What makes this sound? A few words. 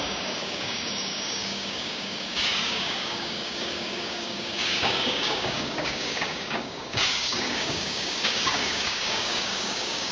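blow molding machine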